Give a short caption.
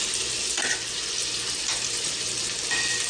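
Butter sizzling as it melts in a hot stainless steel skillet, with sharp clicks of a knife against the pan and plate.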